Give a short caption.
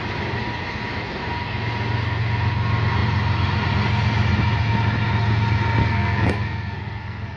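CSX freight train cars rolling past with a steady rumble.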